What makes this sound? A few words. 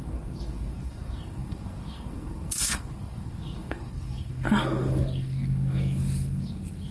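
click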